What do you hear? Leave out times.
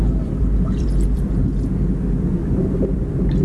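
A loud, steady low rumbling drone.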